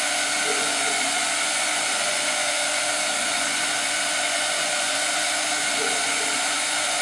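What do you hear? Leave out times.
Industrial machinery running steadily: a motor's constant whine over a hissing, blower-like noise.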